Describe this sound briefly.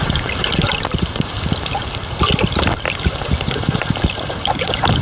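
Underwater sound picked up by a submerged camera: a faint watery hiss with many irregular small clicks and pops scattered throughout.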